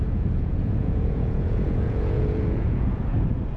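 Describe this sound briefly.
Motor scooter engine running while riding, its pitch rising and falling with speed, under heavy wind rumble on the microphone.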